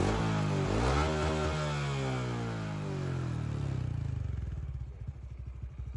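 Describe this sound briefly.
Honda Wave 125i single-cylinder four-stroke engine, bored to a 56 mm piston, revved through a soft-packed baffled ('pha mok') exhaust.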